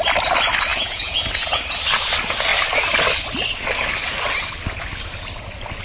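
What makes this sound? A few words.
mud splashing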